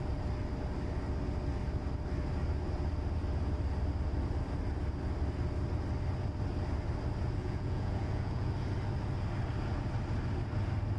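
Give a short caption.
Diesel shunting locomotive's engine running steadily close by, a deep rumble with a thin steady whine over it.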